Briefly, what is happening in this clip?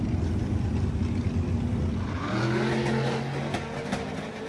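Car engine running hard with a dense low rumble.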